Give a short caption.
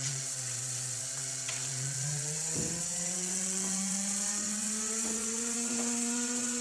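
Small reed-switch-triggered mini window motor, a magnet-rotor pulse motor, spinning fast with a high whine.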